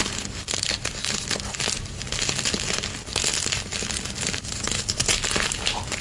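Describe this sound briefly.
Hands squeezing and crumbling chunks of gym chalk, a dense, irregular run of crunches and crackles.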